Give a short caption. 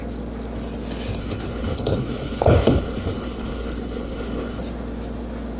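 Stainless steel mixing bowl knocked and clanking.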